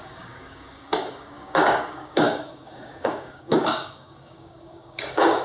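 Sharp metallic clicks and knocks, about eight at uneven spacing. They come from a screwdriver and hose clamp working against the metal as the air filter's rubber intake boot is forced onto the carburetor of a Honda Recon 250 ATV, a tight fit that is hard to get on.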